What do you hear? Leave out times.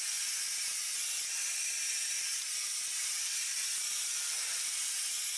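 Wenhsin hand-held hair dryer blowing hot air, a steady, even hiss that holds at one level throughout.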